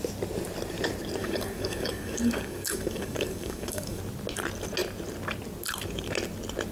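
Close-miked chewing of a bite of pepperoni pizza: soft crunches of crust and wet mouth clicks, scattered and uneven, with two sharper crunches around the middle and near the end.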